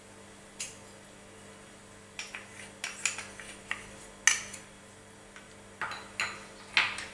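Scattered light clicks and taps of a plastic spoon against a glass bowl while cornflour is spooned onto grated paneer, about nine in all, the sharpest about halfway through and near the end, over a faint steady low hum.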